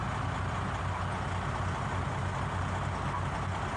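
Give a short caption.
Heavy diesel truck engine idling steadily.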